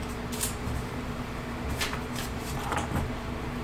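Trading cards being handled and flipped through: a few short, faint rustles and clicks of card stock, over a low steady hum.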